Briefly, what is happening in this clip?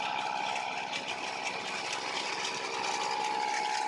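Small engines running steadily while riding along a road: the engine-fitted bicycle and the motorcycle filming it, with wind and road rush.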